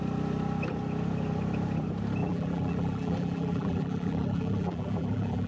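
A small engine running steadily at an even speed, with a light knock about a second in.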